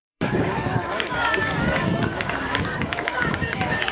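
Spectators at a track race shouting and cheering on passing runners, several voices overlapping, with runners' footfalls on the track. The sound starts abruptly after a brief silent dropout at the very start.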